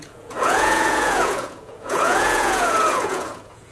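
Electric domestic sewing machine stitching a seam through the folded layers of a woven placemat, in two short runs about a second and a second and a half long, the motor rising to speed and slowing again each time.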